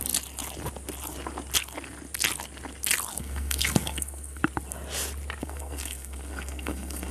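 Close-miked eating sounds: fingers squishing and mixing curry-soaked rice on a plate, with sharp crunching bites and chewing breaking in irregularly throughout.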